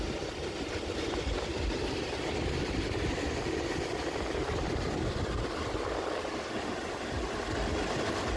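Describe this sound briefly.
Steady cabin noise in an idling Mercedes-Benz C 300: the climate-control blower is running on a high fan setting, with the engine idling underneath.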